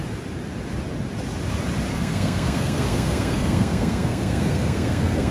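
Sea surf breaking and washing on a stony beach, a steady rushing that grows a little louder about one and a half seconds in, with wind buffeting the microphone.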